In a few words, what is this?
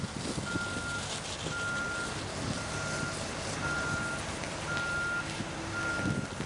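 backup alarm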